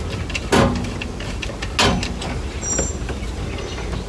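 Two faint metallic clicks, about a second and a quarter apart, from a square-drive screwdriver turning the wire terminal screws of a circuit breaker; otherwise near silence.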